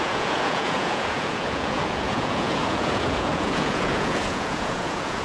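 Sea waves washing and breaking over shoreline rocks, a steady rush of surf that swells to a louder crash about halfway through and then eases.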